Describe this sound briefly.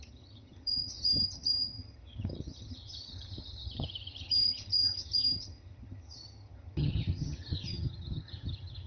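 Small songbirds calling, short high chirps coming in quick runs of about three notes, with a more tangled stretch of twittering between them.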